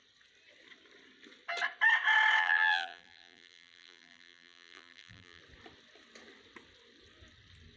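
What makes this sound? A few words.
rooster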